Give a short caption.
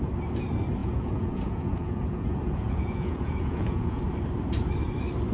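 Senboku Rapid Railway 5000 series electric train running at speed, heard from inside the front car: a steady rumble of wheels on rail.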